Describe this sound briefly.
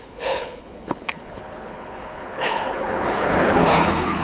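A person breathing hard close to the microphone.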